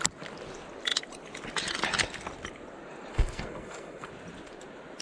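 Close handling noise of netting a fish: scattered clicks, crackles and scrapes, with one low thump about three and a half seconds in, over the steady wash of river water.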